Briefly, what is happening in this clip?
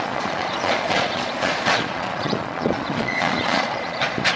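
DR1A diesel multiple unit approaching and passing: the rumble of its engine and wheels swells, peaks as it goes by and fades away.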